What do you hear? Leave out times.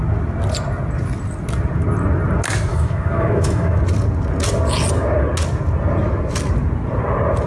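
A dozen or so sharp clicks and smacks, unevenly spaced.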